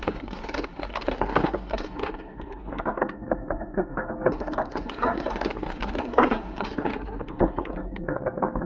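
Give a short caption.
Thin ice cracking and breaking in a dense, irregular run of sharp cracks as a polar bear pushes up through the ice sheet from below.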